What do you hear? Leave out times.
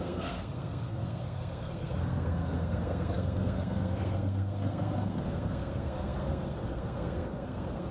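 The 16-litre V8 of a Scania 164L 580 with open exhaust pipes, heard from inside the cab on the move. The deep engine note pulls hard several times, dropping back briefly between pulls, and a high turbo whistle rises and falls with each pull.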